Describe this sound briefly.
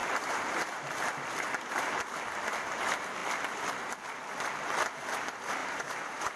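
Large theatre audience applauding: dense, continuous clapping.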